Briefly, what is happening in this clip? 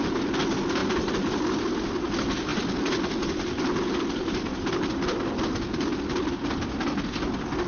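Passenger train running at speed, heard at the carriage window: a steady loud rumble with dense, rapid clattering of the wheels on the rails.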